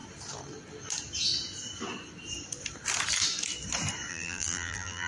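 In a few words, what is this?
paper crinkling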